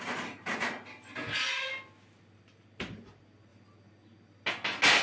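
Steel sheet scraping and sliding across the metal slats of a CNC plasma cutter's bed, with a single knock about three seconds in and a louder metallic clatter near the end as the sheet is set down.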